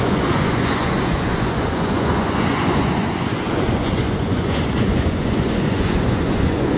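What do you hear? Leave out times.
Surf breaking and washing up a sandy beach in a continuous wash, with wind buffeting the microphone.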